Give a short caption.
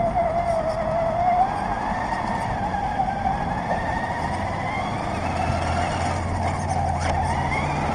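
Radio-controlled car's motor whining, its pitch rising and falling as it speeds up and slows, over rough tyre and road noise from the car's own onboard camera.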